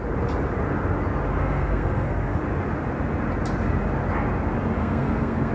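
Steady outdoor city ambience: a low, even rumble of distant traffic with a faint hum.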